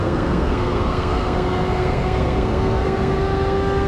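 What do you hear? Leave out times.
A Honda CBR600RR's inline-four engine pulling at a steady road speed, with heavy wind rush.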